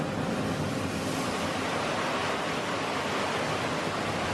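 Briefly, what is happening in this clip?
Petit AccuTrac 360 touchless in-bay car wash spraying a car from its overhead gantry: a loud, steady hiss of high-pressure water spray with a faint low hum underneath.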